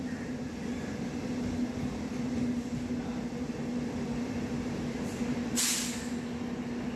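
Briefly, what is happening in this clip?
DC traction motor of a MEMU electric train whining at a steady pitch, heard from inside the motor car over the train's running noise.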